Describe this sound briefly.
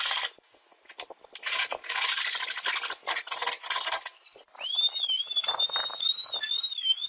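Hand tools working a soft pine block: scratching strokes of a steel point scoring the wood.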